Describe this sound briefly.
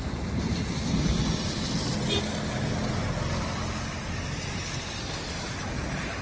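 Heavy rain falling steadily, heard through an open car window.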